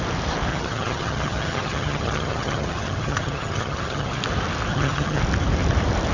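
Wind buffeting the microphone, a steady low rumble, over the soft wash of a calm sea on a shingle beach, with a few faint clicks.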